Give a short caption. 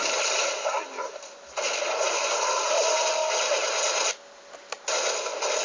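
Film soundtrack, mostly speech, playing from a screen's speakers and picked up by a phone.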